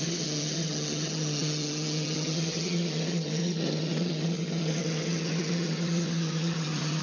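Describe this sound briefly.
Diesel engines of farm-class pulling tractors.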